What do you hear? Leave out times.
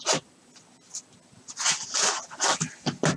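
Hands opening a cardboard trading card box and handling its contents: scraping and rustling with several sharp clicks and taps.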